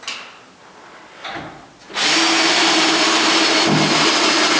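Cordless drill driving a screw into wood framing. It runs steadily for about three seconds, starting about two seconds in, after a few light taps.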